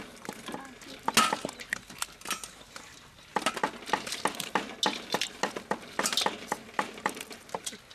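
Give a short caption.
Small crabs' shells cracking and snapping as their top shells are pried off and the bodies broken by hand, with clinks and splashes in a steel basin of water.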